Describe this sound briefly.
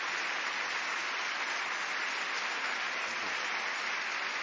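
A large crowd applauding, long and steady, many hands clapping without a break.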